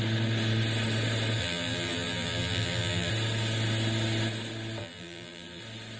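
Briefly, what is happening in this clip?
Advance S-120 portable speaker in FM radio mode, playing untuned static.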